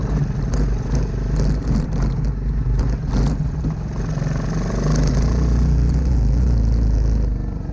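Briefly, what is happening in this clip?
Honda Super Cub C125's single-cylinder four-stroke engine running as it rides a dirt forest trail on knobby tyres.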